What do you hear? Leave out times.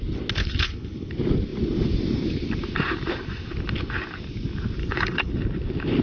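Wind buffeting a pole-held camera's microphone as a snowboard slides through deep powder: a steady low rumble.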